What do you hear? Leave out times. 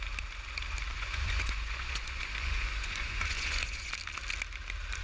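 A go-kart engine running on track.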